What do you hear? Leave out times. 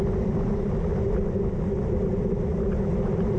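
Wind buffeting the microphone of a GoPro on a road bike descending at speed, with tyre noise on the road: a loud, steady rush with a constant hum.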